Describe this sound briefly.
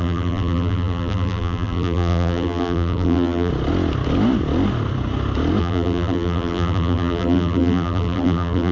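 KTM 350 XC-F dirt bike's single-cylinder four-stroke engine running under load while being ridden, its revs rising and falling constantly as the throttle is worked.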